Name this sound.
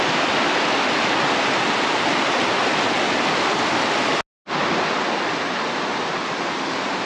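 waterfall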